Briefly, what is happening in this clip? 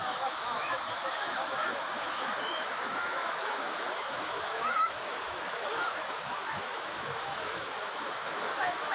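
Steady rush and splash of tall fountain jets falling into a pool, with the chatter of a crowd of voices throughout.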